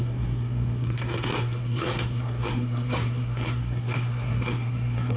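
Crunchy chewing of a fried crab rangoon, crisp wonton-skin crunches about twice a second over a steady low hum.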